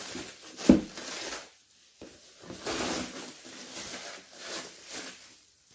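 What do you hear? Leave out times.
Plastic bubble wrap rustling and crinkling as it is worked off a cardboard figure box.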